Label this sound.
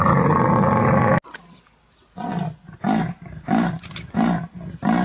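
camel; clouded leopard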